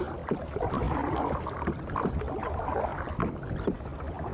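Paddling a small outrigger canoe: water swishing and gurgling around the paddle blade and hull. A few sharp knocks stand out above it.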